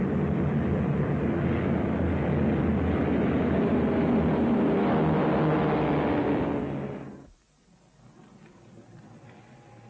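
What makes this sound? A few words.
aircraft engine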